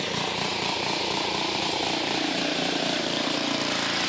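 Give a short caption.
Pressure washer's small engine running steadily, with the hiss of the high-pressure water spray. The engine's note shifts a couple of times.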